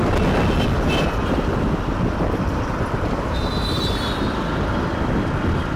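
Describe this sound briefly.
Steady engine and road noise of dense city traffic heard from a Honda X-Blade 160 motorcycle on the move, with short vehicle horn toots.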